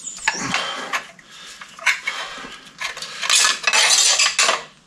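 Thin metal water pump plate and gasket being worked loose and lifted off the lower unit of a Yamaha 115 outboard: a run of light metallic clinks and scrapes, busiest and loudest about three and a half to four and a half seconds in.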